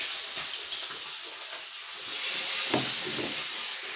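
Food frying in hot oil in a pan: a steady, loud sizzle.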